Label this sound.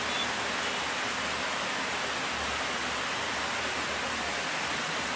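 noise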